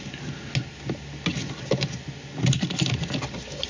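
Plastic multi-pin wiring connectors being wobbled and unclipped from a parking sensor control unit's housing after their locking tabs are pressed down. A few scattered sharp plastic clicks and knocks, with a cluster near two and a half seconds in as the plugs pop free.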